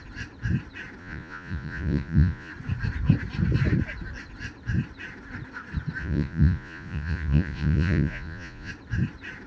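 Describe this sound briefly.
A large flock of domestic ducks quacking all at once in a dense, continuous chorus, with irregular low thumps mixed in.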